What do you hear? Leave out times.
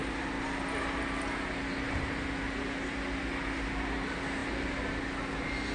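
Steady background noise of a large hall: a constant low hum under an even hiss, with no clear single event.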